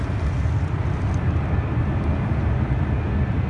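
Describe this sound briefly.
Wind and rain outdoors: a steady rush.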